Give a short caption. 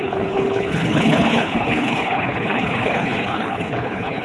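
Kawasaki Mule utility vehicle driving along, its engine running with a steady note that shifts a little up and down in pitch.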